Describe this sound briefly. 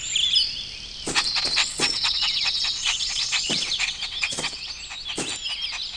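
Outdoor birdsong ambience: many small birds chirping in short, quick high notes, with a dozen or so sharp soft clicks scattered through it.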